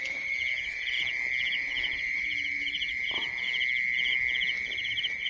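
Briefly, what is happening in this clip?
Chorus of insects and frogs.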